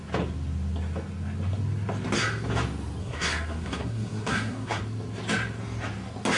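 About eight sharp knocks and scuffs at irregular intervals from footwork on a padded gym mat as two boxers trade a jab and a snap-away evasion. A steady low hum runs under them.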